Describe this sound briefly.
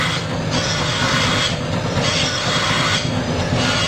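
Cassava chip slicing machine running and cutting cassava into thin round chips: a loud, steady mechanical clatter.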